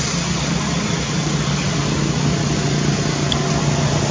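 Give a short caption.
A steady low engine hum, like a motor vehicle running nearby, over a haze of outdoor background noise.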